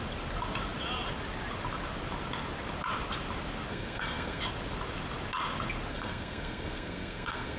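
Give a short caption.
Pickleball rally.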